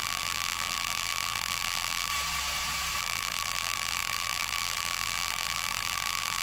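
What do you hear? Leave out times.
A LASER TREE LT-K30 30 W diode laser cutting a 20 mm wooden rail with air assist: a steady hiss of blowing air together with a steady machine whine.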